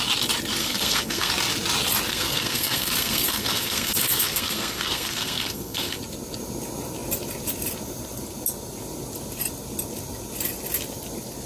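Light metallic clinks and handling noise of camp cookware and a metal cup on a table, with one sharp click about two-thirds of the way through.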